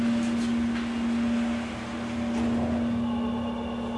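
Schindler 330A hydraulic elevator running as the car travels, a steady low hum of one pitch throughout, with faint higher tones joining near the end.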